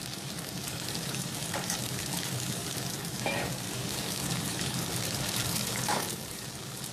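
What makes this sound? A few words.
frying food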